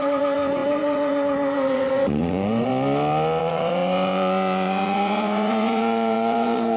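Yamaha FZ6R's 600 cc inline-four engine held at high revs during a rolling burnout, its rear tyre spinning on the asphalt. The revs dip suddenly about two seconds in, climb back up steadily, then fall away sharply near the end.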